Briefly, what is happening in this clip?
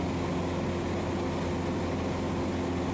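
Cessna 150's Continental O-200 four-cylinder engine and propeller running steadily in flight, heard inside the cabin as a loud, even drone.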